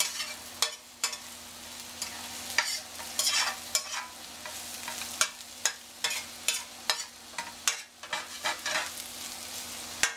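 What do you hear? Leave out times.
Diced potatoes and ham frying in stainless steel skillets, a steady sizzle, with frequent sharp clicks and scrapes of a spatula stirring the food and knocking against the pan.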